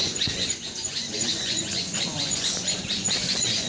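Small birds chirping in roadside vegetation, one high short call repeating about three times a second among other chirps. A sharp knock comes right at the start.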